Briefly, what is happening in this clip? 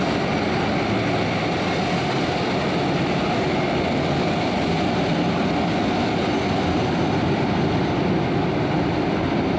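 Airbus A330-200 jet engines running at taxi power: a steady, loud rush that keeps an even level throughout, with faint steady high tones over it.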